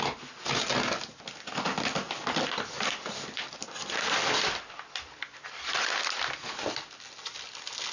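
Scissors cutting and tearing packing tape on a cardboard box, then the flaps being pulled open and brown packing paper crinkling: a run of irregular scrapes and crinkles, busiest in the first half.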